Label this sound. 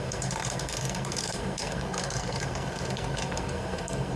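sampler controls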